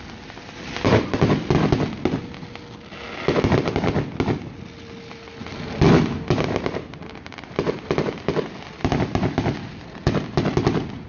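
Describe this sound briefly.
Aerial fireworks display.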